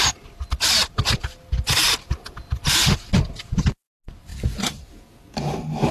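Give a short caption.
Metal and plastic parts of a Parkside Performance cordless jigsaw being handled and refitted by hand: scattered clicks, taps and knocks of a hex key and small parts.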